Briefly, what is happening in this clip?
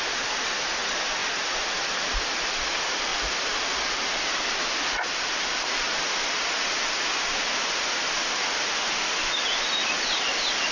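Steady rushing roar of a large waterfall.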